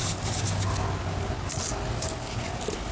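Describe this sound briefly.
Coloured baking soda, not fully dried, being crumbled and squeezed by hand: irregular soft crunches and crackles, over a steady low hum.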